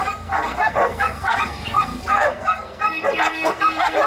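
German Shepherd dogs barking rapidly and repeatedly, about three sharp barks a second. A steady tone joins in about three seconds in.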